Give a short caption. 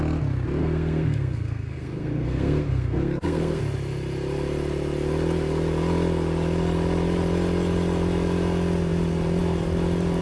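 Motor running with a steady, pitched hum of several tones that shifts up or down in pitch a few times.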